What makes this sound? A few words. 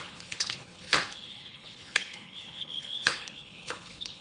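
knife chopping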